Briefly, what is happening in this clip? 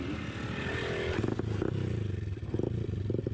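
Dirt bike engine running and revving on a rough trail, its pitch rising and falling as the throttle is opened and closed, with clatter from the bike over the ground.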